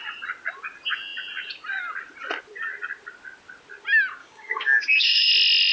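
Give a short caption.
Red-winged blackbirds singing.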